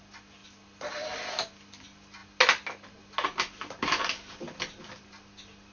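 Small objects being handled on a desk: a short hiss about half a second in, then a run of sharp clicks and light clatter as the oiling syringe and glass jar are put aside, over a faint steady hum.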